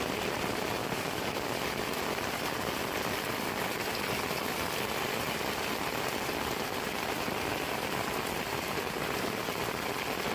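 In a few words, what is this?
rain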